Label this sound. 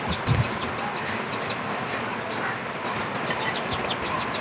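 spoon and pot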